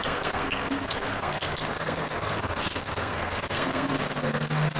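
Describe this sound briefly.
Mutton keema cutlets shallow-frying in hot oil in a kadai, the oil sizzling steadily with many small scattered crackles and pops.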